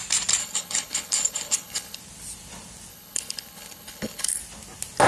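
Needle-free hyaluron pen being unscrewed by hand: quick small clicks of its metal nozzle and syringe threads turning, dense for the first two seconds, a few more later, then one louder knock near the end.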